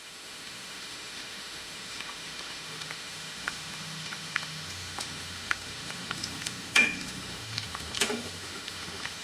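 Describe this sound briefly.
Chickpea-flour pakoras sizzling as they are re-fried in hot oil in a wok, with scattered sharp clicks of a spatula against the pan as they are stirred.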